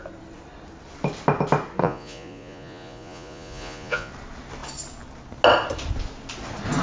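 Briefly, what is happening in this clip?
A wooden spoon tapping and scraping against ceramic ramekins as thick steel-cut oatmeal is spooned in.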